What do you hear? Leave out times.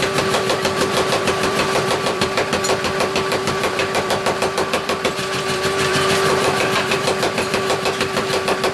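A 75 kg belt-driven power hammer pounding red-hot steel in rapid, even blows over a steady hum, easing off briefly a couple of times.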